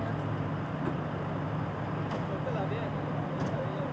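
Steady low hum of a vehicle engine idling close by, with faint, indistinct voices in the background.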